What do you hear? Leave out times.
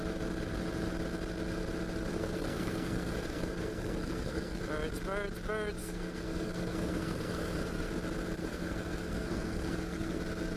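Flexwing microlight's engine and pusher propeller opening up to full power for take-off.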